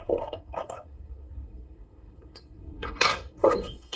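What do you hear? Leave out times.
Metal parts of a full-metal four-cylinder engine model kit handled and fitted by hand, giving a long string of irregular clicks, taps and clinks with light rubbing between them.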